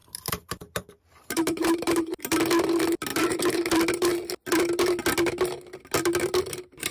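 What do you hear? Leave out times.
Light clinks and taps.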